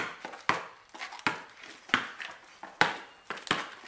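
A basketball being dribbled on a hard court: a string of sharp bounces, about eight, at an uneven pace of roughly one every half second to a second.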